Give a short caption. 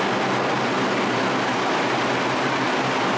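R142 subway train standing at the platform with its onboard equipment running: a steady rushing hum with a low drone underneath, no change throughout.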